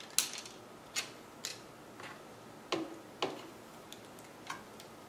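Light, irregular clicks and taps of a 2.5-inch laptop hard drive and its metal bay parts being handled as the drive is worked free of a MacBook Pro's case.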